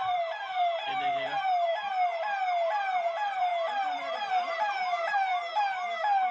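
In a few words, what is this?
siren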